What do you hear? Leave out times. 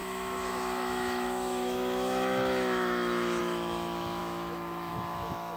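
Saito FA-450R3 three-cylinder four-stroke radial engine of a quarter-scale Waco YMF-5 model biplane running in flight as a steady drone.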